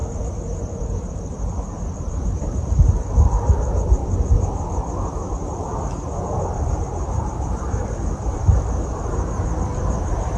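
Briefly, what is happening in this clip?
Crickets trilling steadily at a high pitch, a continuous pulsing chirr.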